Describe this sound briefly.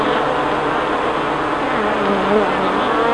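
Many honeybees buzzing on the comb: a soft, steady hum of overlapping wing-beat tones that waver in pitch.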